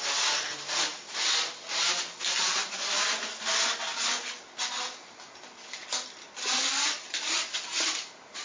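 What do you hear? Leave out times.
A thin titanium chimney pipe and its metal rings being handled: irregular rubbing, scraping and light clinking of metal.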